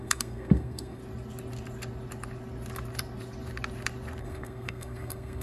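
Small scattered clicks and taps of a screwdriver driving a screw into a plastic toy robot dog's head, with one louder knock about a second in. A faint steady hum runs underneath.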